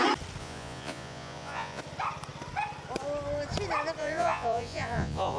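Loud crowd noise cuts off under half a second in. Then a small dog whines and yelps in a run of short, wavering calls that come faster near the end, with a few sharp knocks among them.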